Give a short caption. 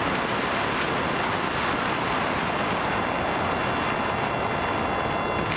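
Red Eagle FPV flying wing in flight, heard from on board: a steady rush of propeller and wind noise with a faint, even motor whine.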